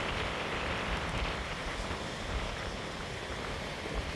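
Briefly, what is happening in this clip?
Rough storm-driven surf washing and breaking around a concrete pier, a steady rushing of water, with wind gusting on the microphone as a low rumble.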